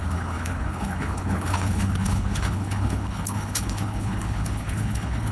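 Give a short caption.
A parrotlet pecking at and nibbling a small piece of cookie on a cage-floor pad: scattered small clicks and taps, a few at a time, over a faint low hum.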